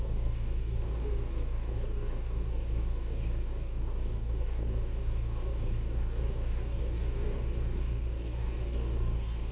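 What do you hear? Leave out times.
Light aircraft's piston engine running steadily at run-up power, about 1700 rpm, heard inside the cockpit during the pre-takeoff engine check.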